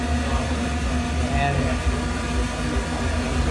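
Intel Falcon 8+ octocopter drone hovering, its rotors giving a steady, even hum.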